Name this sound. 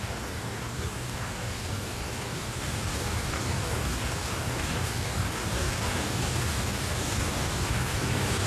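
rain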